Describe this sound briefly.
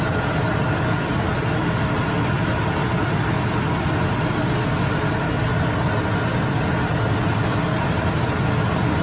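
Steady machine hum like a kitchen fan, with a few faint clicks of a serving spoon against the pot and the foil tray as chicken curry is ladled.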